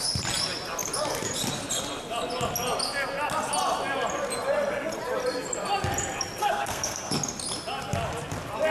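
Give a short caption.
Live futsal play on an indoor court: the ball being kicked and bouncing on the wooden floor.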